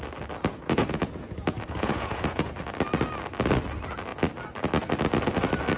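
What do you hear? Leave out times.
Fireworks display.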